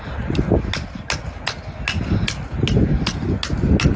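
Outdoor wind rumble on the microphone with a regular sharp ticking, about two and a half ticks a second. Near the end it cuts suddenly to a loud steady hiss.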